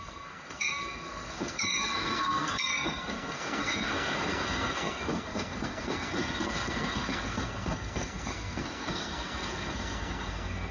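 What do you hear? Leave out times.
Amtrak California bilevel passenger train pulling into the station.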